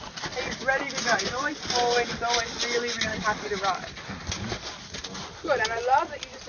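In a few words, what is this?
horse hooves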